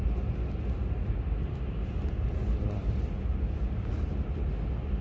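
Steady low rumble of a factory hall's machinery and ventilation, with faint scattered clicks and rustles.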